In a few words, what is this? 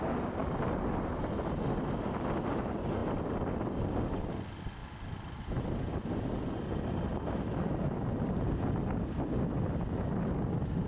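wind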